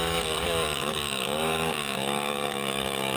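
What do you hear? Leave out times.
Racing kart's single-cylinder two-stroke engine running at high revs, its pitch dropping for each corner and climbing again on the straights, several times over.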